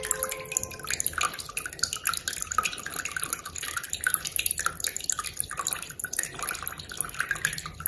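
Small tabletop waterfall: water falls from a rock-arch decoration into a shallow tank of water and splashes in quick, irregular drips. The sound fades out at the very end.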